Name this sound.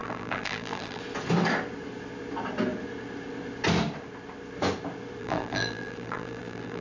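microwave oven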